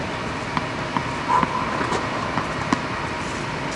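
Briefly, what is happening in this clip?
Steady air-handling noise in an inflated tennis dome, with a faint steady hum.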